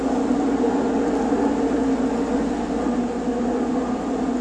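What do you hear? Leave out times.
HO scale model electric trains running on a catenary-powered layout: a steady mechanical hum of the locomotive motors and wheels on the rails.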